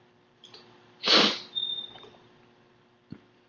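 A man's short, sharp breath through the nose about a second in, followed by a few softer breaths, with a couple of faint clicks.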